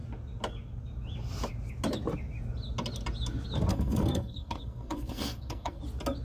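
Light metallic clicks and knocks of a wrench on the brake-line fittings of an ABS hydraulic brake booster unit as the lines are undone, with one louder knock about four seconds in. Birds chirp faintly behind.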